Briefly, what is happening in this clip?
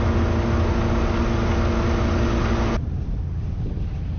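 Austin-Healey 100 roadster driving at road speed: a steady engine and exhaust drone under a heavy rush of wind noise.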